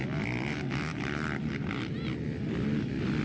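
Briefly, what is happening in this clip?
A pack of racing ATVs (four-wheeler quads) running hard together, their engines merging into one steady, loud drone that eases slightly as the pack moves off.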